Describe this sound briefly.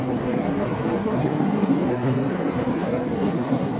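Electric multiple unit accelerating.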